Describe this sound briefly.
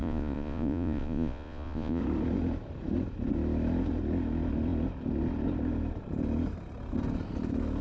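Dirt bike engine running under changing throttle, the revs rising and falling, with frequent brief drops where the throttle is eased off.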